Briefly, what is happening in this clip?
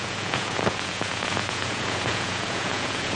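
Steady hiss and crackle of an old film soundtrack, with scattered faint pops.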